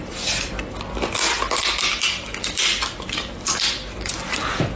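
Cooked Australian lobster tail shell crackling and snapping as the meat is pulled out of it: a run of sharp, irregular clicks, thickest from about a second in to near the end.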